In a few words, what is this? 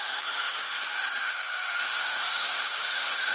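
coin sorter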